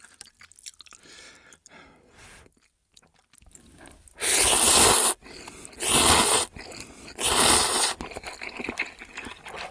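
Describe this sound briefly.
Close-miked eating of instant ramyeon noodles in broth.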